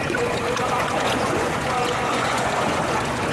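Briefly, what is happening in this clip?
Calm sea water lapping and sloshing close to the microphone, with a few sharper splashes.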